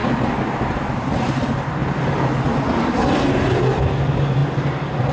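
An engine runs with a steady hum, mixed with the noise of passing road traffic and a little wind on the microphone.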